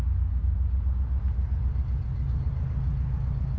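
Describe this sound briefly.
A vehicle engine idling steadily, a continuous low rumble.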